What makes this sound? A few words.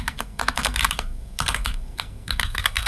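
mechanical keyboard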